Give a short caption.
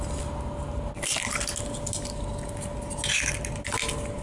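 A utensil stirring shredded cabbage in a glass bowl, clinking and scraping against the glass in quick irregular taps.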